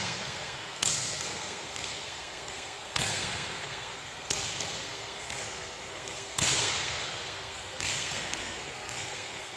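Volleyballs being struck and bouncing on a hardwood gym floor: sharp thumps every second or two, each ringing on in the long echo of a large, empty gym.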